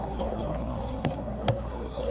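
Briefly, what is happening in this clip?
Nest-camera microphone audio: a steady hum and hiss.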